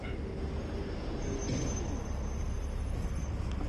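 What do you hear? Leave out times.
City street traffic heard from a moving bicycle: a steady mix of road noise and low rumble.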